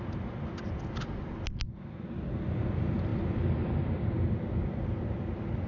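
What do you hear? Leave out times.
Steady low background rumble.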